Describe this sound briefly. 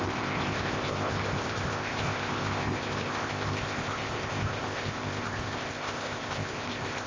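Steady, unbroken rushing noise like a flowing stream, holding the same level throughout.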